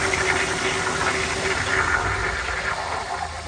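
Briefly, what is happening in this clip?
An Eljer Sanus commercial toilet flushing a load of toilet paper.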